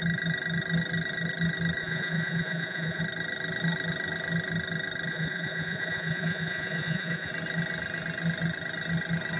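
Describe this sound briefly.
Metal lathe running and turning a metal disc between centres.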